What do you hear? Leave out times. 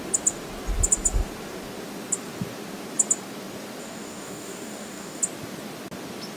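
Steady rushing noise of river water and wind at an outdoor camera microphone.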